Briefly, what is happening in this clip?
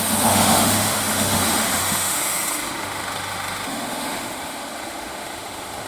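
GAZ Sobol 4x4 van's engine revving under load as the wheels churn in deep mud, the van high-centred on its axles.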